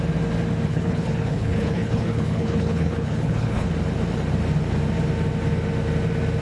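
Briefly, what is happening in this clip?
Douglas DC-3's radial engines heard from inside the cabin, a steady heavy drone as the plane rolls along the runway, with the engine tone slowly falling in pitch as it slows.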